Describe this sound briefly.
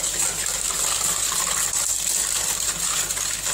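Whisk beating a cold milk mixture in a stainless steel saucepan.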